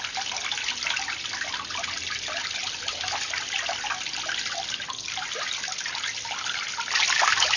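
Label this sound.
water trickle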